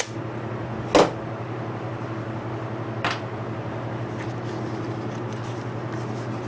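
Three short, sharp knocks and clacks of hand tools being handled and set down against a length of 4-inch PVC pipe while it is marked for cutting, the loudest about half a second in. Under them runs a steady low hum.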